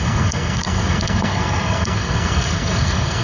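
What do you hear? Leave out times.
A few sharp clicks over a steady low rumble.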